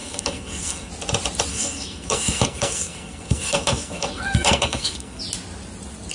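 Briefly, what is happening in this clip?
Hand kneading damp, crumbly murukku dough of rice and urad dal flour in a stainless steel bowl: irregular small clicks and rustles as the fingers squeeze and turn the flour.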